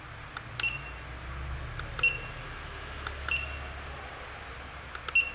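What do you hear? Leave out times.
Keypad beeps from a Hikvision DS-K1T804BMF fingerprint attendance terminal: one short high beep for each key press, coming at irregular intervals and sometimes in quick runs of two to four, as a password and menu choices are keyed in. A faint low hum sits underneath.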